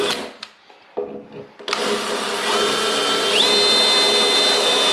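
DeWalt XR cordless drill boring into a tiled wall: a short spin right at the start, then about four seconds of steady drilling with a high grinding whine that shifts up in pitch partway through.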